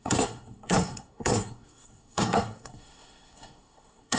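Hammer blows on a screwdriver used as a drift, knocking the piston pin out of a 52cc chainsaw piston. About seven sharp knocks come roughly half a second apart, with a pause of nearly two seconds before the last two near the end.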